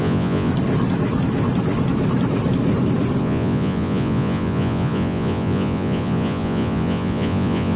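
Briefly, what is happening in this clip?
Heidelberg sheet-fed printing press and factory machinery running.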